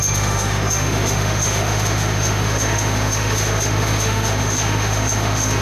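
Zetor 5211 tractor's three-cylinder diesel engine running steadily under load while pulling a plough through the soil, with a light high ticking about three times a second.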